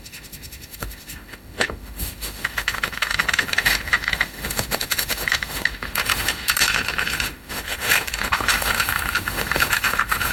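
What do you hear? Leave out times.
A cotton bud scratching and rubbing against a toy car's body and door in short uneven strokes.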